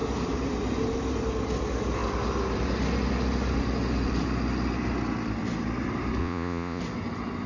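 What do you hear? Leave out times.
JCB 3CX Stage V backhoe loader's diesel engine and hydraulics working as the front loader bucket moves soil.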